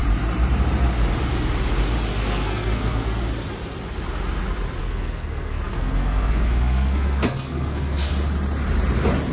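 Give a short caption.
Heavy diesel engine of a bulldozer running hard under load.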